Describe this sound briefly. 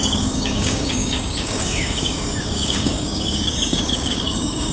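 Countryside morning ambience: insects trilling steadily in a continuous high drone.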